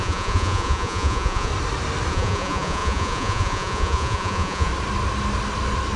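Handheld hair dryer blowing steadily at close range: a constant rush of air with a thin, steady motor whine.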